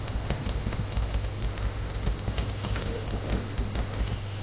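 Computer keyboard being typed on: a quick, uneven run of key clicks, several a second, over a low steady hum.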